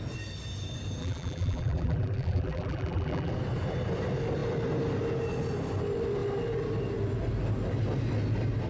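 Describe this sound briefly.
Freight train cars rolling past, wheels squealing on the rails with high thin tones that come and go over a steady low rumble.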